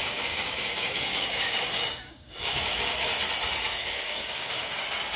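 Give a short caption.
Steady steam hiss from an Italian FS 730/740-family steam locomotive standing on a turntable.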